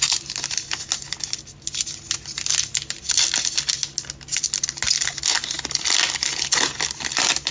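Foil wrapper of a Diamond Kings baseball card pack being torn open and crinkled by hand: a run of sharp crackles, loudest in the second half.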